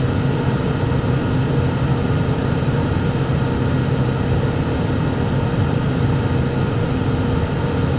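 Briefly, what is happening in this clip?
Steady cabin drone of a turboprop airliner in flight: engine and propeller heard inside the cabin as a low hum with a higher steady tone.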